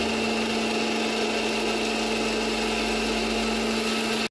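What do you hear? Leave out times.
Electric mixer grinder running steadily with a high motor whine, its steel jar churning collected milk cream toward butter for ghee.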